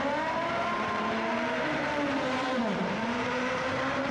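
Drag-racing motorcycle engine at full throttle, launching off the line and running down the strip. Its pitch jumps up at the launch, holds high, and briefly dips and climbs again about two and a half seconds in.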